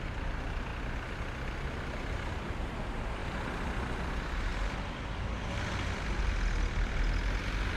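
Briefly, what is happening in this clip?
Road traffic.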